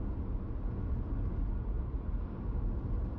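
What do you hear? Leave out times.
Car driving along at about 30 to 35 mph, a steady low rumble of engine and tyres on the road heard from inside the cabin.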